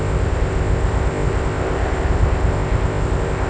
Soundscapes > Urban
250823 100823 PH Harbour from a hill
Harbour from a hill. (Take 1) I made this recording in the morning, from a hill located near the harbour of Calapan city (Oriental Mindoro, Philippines). One can hear the hum of the harbour, with machines and distant voices, as well as insects, birds, and some wind at times. Recorded in August 2025 with a Zoom H5studio (built-in XY microphones). Fade in/out applied in Audacity.